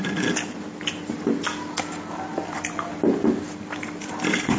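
Someone chewing a bagel sandwich with lettuce: soft, irregular crunchy mouth clicks, a little louder around the middle and near the end, over a faint steady hum.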